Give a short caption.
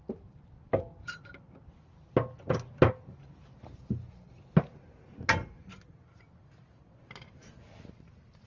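New thin steel brake-pad clips being pressed and snapped into a 2005 Toyota Corolla's front caliper bracket.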